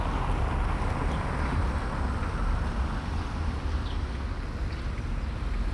Soundscapes > Urban
250725 08h50 Albi Cathedral SW fountain OKM1
Subject : The drinking fountain SW of the cathedral, facing north to the cathedral. Date YMD : 2025 July 25 Location : Albi 81000 Tarn Occitanie France. Soundman OKM1 Binaural in ear microphones. Weather : Light grey sky (with small pockets of light). A few breezes About 16°c Processing : Trimmed and normalised in Audacity.